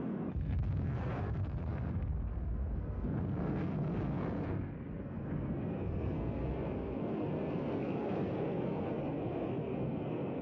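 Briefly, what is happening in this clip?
Atlas-Centaur rocket exploding in flight.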